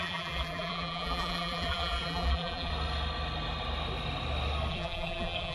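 Radio-controlled hydraulic Volvo tracked excavator model running: a steady mechanical hum and whine, with a low hum growing stronger from about one and a half seconds in.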